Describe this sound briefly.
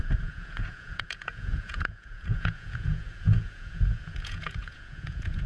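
Storm wind and heavy seas rushing past a large ship, with gusts buffeting the microphone.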